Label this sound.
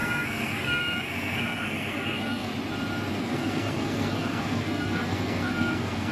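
backhoe loader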